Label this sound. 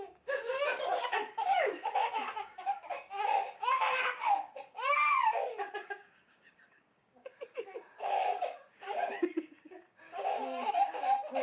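baby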